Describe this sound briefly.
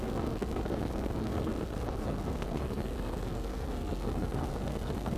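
Airliner's turbofan engines at takeoff thrust heard inside the cabin: a steady, loud roar with a faint whine, over the rumble of the wheels on the runway.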